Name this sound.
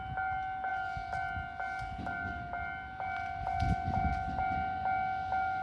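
train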